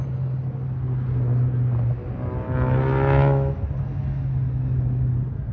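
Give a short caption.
Turbocharged 2.3-litre four-cylinder engine of a Ford Mustang EcoBoost running hard at autocross. It holds a steady note.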